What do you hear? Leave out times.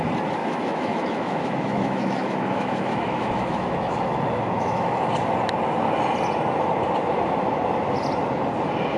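A train running past.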